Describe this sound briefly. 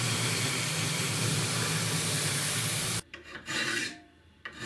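Belt grinder running with the steel billhook blade held against the belt.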